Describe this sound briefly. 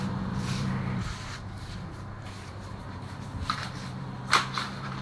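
Midea 2.0HP non-inverter air conditioner outdoor unit running, a steady low compressor hum with its condenser fan's whoosh.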